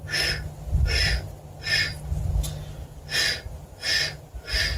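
A man's short breaths out, six in a row about three-quarters of a second apart with a longer pause in the middle. Each exhale is timed with a small pulse deeper into a wide-legged forward-fold stretch.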